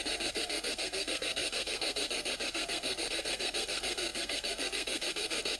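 Ghost box (spirit box) sweeping through radio stations: static chopped into a fast, even stutter, played while waiting for an answer to a question.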